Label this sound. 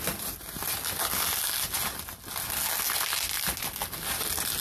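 bubble wrap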